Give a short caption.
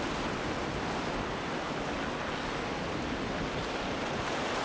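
Surf and churning wake water rushing in a steady wash.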